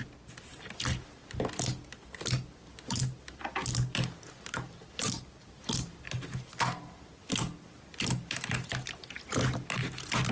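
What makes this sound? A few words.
slime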